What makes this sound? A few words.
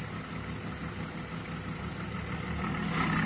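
truck engine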